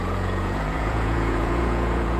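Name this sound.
outboard motor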